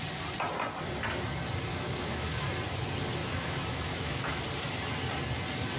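Steady sizzling hiss of fish frying in hot oil, under a low steady rumble, with a few sharp clicks about half a second in and one more past the middle.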